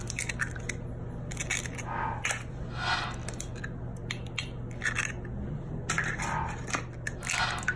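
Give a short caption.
Raw eggs being cracked open with a fork against their shells and dropped into a glass bowl: a string of short, sharp shell cracks and brief crunching.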